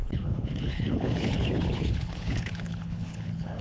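Wind noise and rustling on the microphone as the camera is moved, loudest in the first two seconds, then settling to a lower steady rumble.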